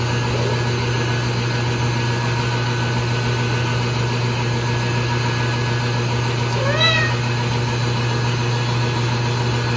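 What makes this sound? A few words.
kitten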